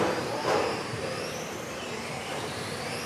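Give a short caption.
Several electric 1:10 RC touring cars racing in a hall, their motors whining and sweeping up and down in pitch as they accelerate and brake, over tyre noise and the hall's echo.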